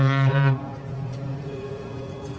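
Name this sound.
ship horn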